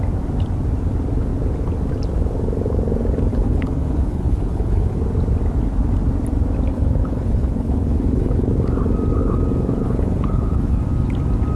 Dockside Park, West St, Cold Spring, NY, Verenigde Staten - Dockside Park Waterfront
Zoom H4n Pro
New York, United States, 14 November 2019, ~16:00